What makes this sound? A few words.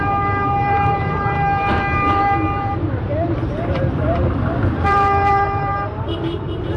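car horn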